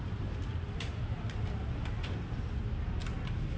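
Irregular light clicks and snaps of clear plastic clamshell fruit boxes being pressed shut and handled on a steel counter, over a steady low hum.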